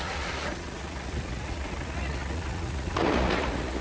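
Steady low rumbling noise, with a short voice-like sound about three seconds in.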